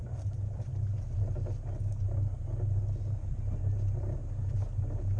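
Fishing boat's motor running steadily, a constant low drone.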